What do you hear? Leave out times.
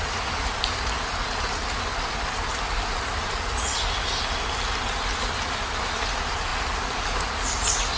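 Steady heavy rain.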